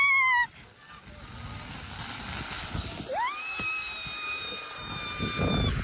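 Zipline trolley pulleys running along a steel cable as the rider sets off, a hiss that builds as speed picks up. A short high cry comes right at the start, and a long high steady tone joins about halfway through.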